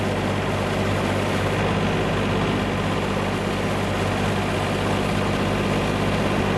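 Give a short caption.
John Deere 2720 compact tractor's three-cylinder diesel running steadily while its front-mount rotary broom spins through snow with a loud, continuous brushing hiss.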